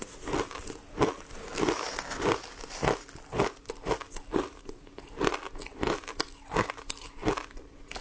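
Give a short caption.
Crushed ice dusted with matcha powder being bitten and chewed close to the microphone.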